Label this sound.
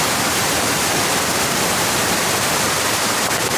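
water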